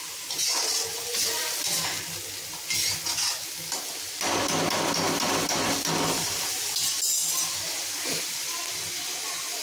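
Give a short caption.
A perforated steel ladle stirring and scraping pea-and-masala gravy in a hot iron kadhai, clicking against the pan over a steady sizzle.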